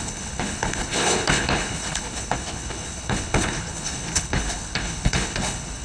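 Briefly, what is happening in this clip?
Chalk writing on a chalkboard: irregular taps and short scratchy strokes as the words are written.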